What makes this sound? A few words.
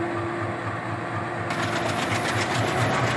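train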